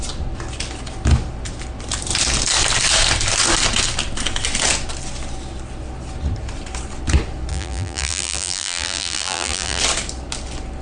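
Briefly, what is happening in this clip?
Football trading-card pack wrappers being torn open and crinkled, in several separate bursts of rustling.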